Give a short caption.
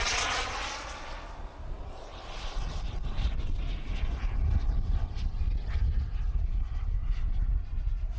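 Turbine whine of an RC model Yak-130 jet making fly-by passes.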